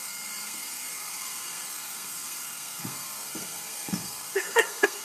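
Small electric RC helicopter (Double Horse 4-channel single-rotor) flying: a steady high-pitched motor whine with rotor buzz. A few soft low thuds come past the middle, then four sharp smacks in quick succession near the end.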